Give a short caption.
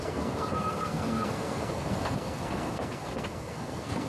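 2 ft narrow-gauge steam train running, heard from inside an open-sided carriage.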